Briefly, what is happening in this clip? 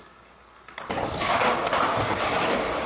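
Skateboard wheels rolling on concrete in several separate runs, broken by sharp clacks of the board popping and landing tricks.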